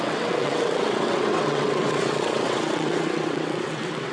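A distant motor engine running past, a low hum that swells and then slowly fades.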